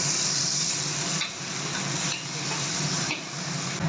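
Boiled chickpeas sizzling in hot oil in an aluminium wok as a metal ladle stirs them, the ladle scraping the pan about once a second.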